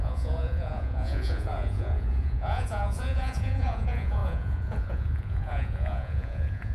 Xinpu Station, New Taipei City - Street dance competitions
New Taipei City, Taiwan